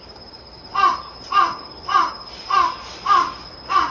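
A crow cawing six times in an even series, a little under two caws a second, starting about a second in.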